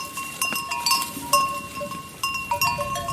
Coleja, Portugal - Rebanho de ovelhas Coleja, Portugal.
Rebanho de ovelhas, Coleja, Portugal. Mapa Sonoro do rio Douro. Sheeps herd in Coleja, Portugal. Douro River Sound Map